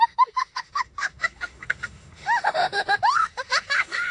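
Laughter: a quick run of short laughs for about the first two seconds, then longer laughs that rise and fall in pitch.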